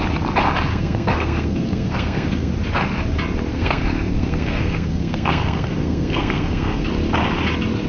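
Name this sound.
footsteps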